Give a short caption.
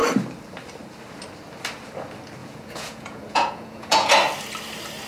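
Spoons, cups and plates clinking and knocking at a meal table: scattered light clinks.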